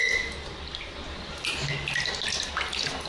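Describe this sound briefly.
Water splashing and dripping from a wet washcloth while a face is washed over a basin.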